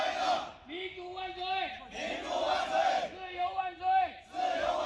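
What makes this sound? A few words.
crowd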